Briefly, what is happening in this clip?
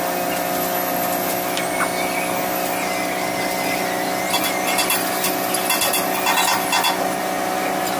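Steady machine hum in a workshop.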